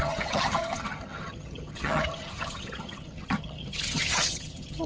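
Water trickling and sloshing in short, irregular spells.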